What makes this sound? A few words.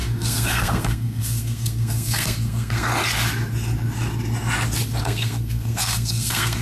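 book pages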